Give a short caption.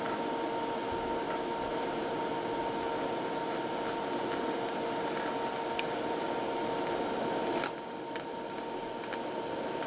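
TIG (gas tungsten arc) welding arc burning steadily.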